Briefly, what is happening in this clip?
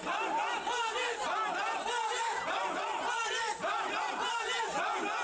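A large crowd of protesters with many voices raised at once, overlapping into a loud, unbroken din.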